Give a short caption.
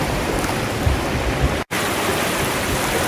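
Mountain stream water flowing over rocks, a steady rush.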